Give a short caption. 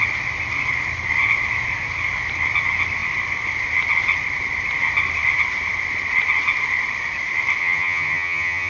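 A dense chorus of many frogs croaking at once, an unbroken, finely pulsing din that holds steady throughout.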